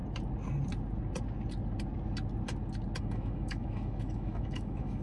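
Chewing and wet mouth smacks while eating fried chicken tenders, heard as a string of short sharp clicks over the steady low hum of an idling car.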